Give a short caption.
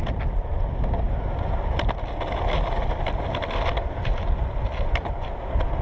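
Skateboard wheels rolling on an asphalt path: a continuous rumble, with scattered sharp clicks and knocks as the wheels cross cracks and rough patches.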